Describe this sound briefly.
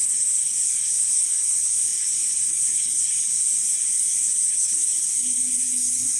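Richpeace large-format automatic sewing machine running, stitching through a leather panel: a steady high-pitched buzzing hiss.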